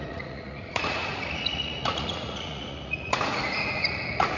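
Badminton rally: rackets strike the shuttlecock four times, about a second apart, with shoes squeaking on the court surface between the hits.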